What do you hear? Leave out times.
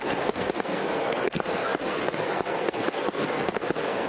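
Multi-shot firework cakes firing in a continuous barrage.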